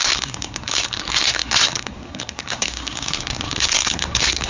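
Clear plastic packaging crinkling as a bagged squishy toy is handled and pressed through the bag: scattered crinkles, a short lull about two seconds in, then denser crinkling near the end.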